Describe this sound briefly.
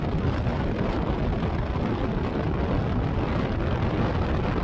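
Motorcycle riding at steady speed: an even rush of wind and road noise over the microphone, with no clear engine note standing out.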